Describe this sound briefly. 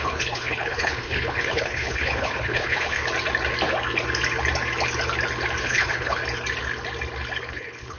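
Water trickling and splashing in an aquarium tub as its pumps and filters circulate it.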